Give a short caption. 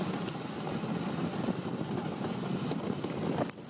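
Wind buffeting the microphone over the rumble and hiss of a DN iceboat's steel runners sliding fast across the ice.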